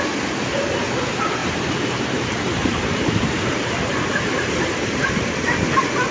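Fast-flowing river water rushing over rocks below a bridge: a steady, even rush.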